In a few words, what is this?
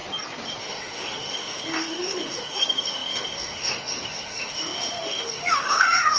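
chirping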